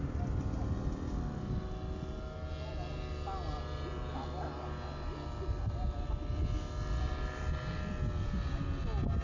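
Paramotor engine and propeller droning overhead, heard from the ground as a steady hum with a nearly constant pitch, the engine throttled back while the pilot descends.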